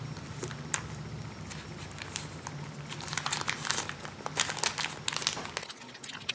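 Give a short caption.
Small plastic baggie of fishing hooks crinkling and rustling as it is folded down in the hands.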